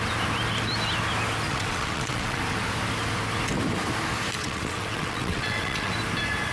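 EMD FP9A diesel locomotive with its 16-cylinder 567 engine running with a steady low hum as it approaches slowly with a freight train, with a louder clank from the wheels on rough track about three and a half seconds in. Short high tones repeat from about five and a half seconds in.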